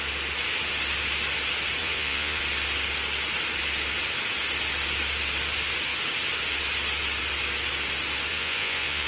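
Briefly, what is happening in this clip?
Steady faint hiss of room tone, with a low hum underneath that keeps breaking off for moments.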